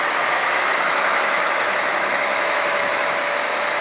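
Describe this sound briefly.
Scania P400 front-lift garbage truck.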